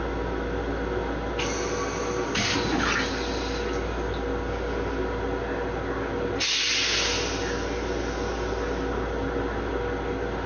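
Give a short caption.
Restroom fixtures aboard a moving M7 electric railcar, over the car's steady running rumble.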